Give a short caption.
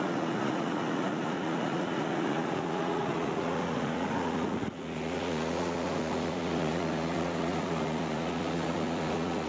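Light airplane's engine and propeller droning steadily at cruise, heard inside the cabin.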